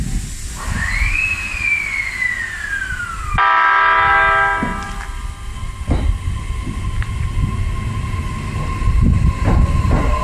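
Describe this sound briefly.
E131-series electric train in the station: a motor whine rising slowly in pitch as it gets under way, over low rolling rumble and clicks of wheels on rail joints.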